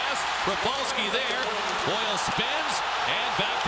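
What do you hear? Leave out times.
Ice hockey arena sound: steady crowd noise from the stands, with sharp clacks of sticks on the puck and the puck banging off the boards now and then.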